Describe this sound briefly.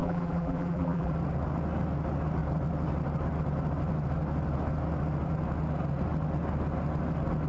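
Steady cabin noise of a Boeing 737-700 in high-altitude flight, heard from inside the cabin: the low drone of its CFM56 turbofan engines mixed with the rush of air over the fuselage, unchanging throughout.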